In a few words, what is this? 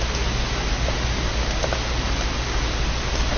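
computer mouse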